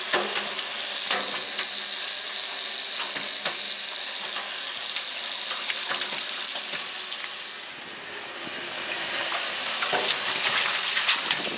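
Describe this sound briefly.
Tap water running and splashing into a stainless steel sink: a steady hiss with scattered short clicks.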